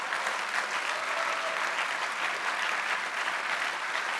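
Large seated audience applauding, a steady clapping.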